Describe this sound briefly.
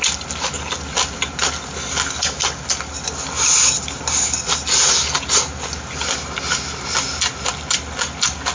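Close-miked eating: chewing, with chopsticks clicking against a bowl again and again.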